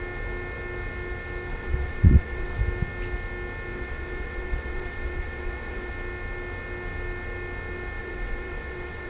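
Steady electrical hum made of several thin tones, one of them pulsing evenly, over a low rumble. A brief low thump comes about two seconds in.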